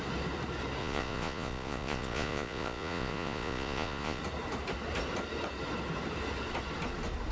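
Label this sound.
steam train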